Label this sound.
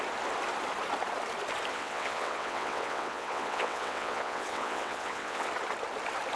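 water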